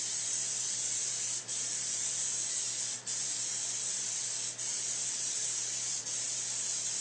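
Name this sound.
spray can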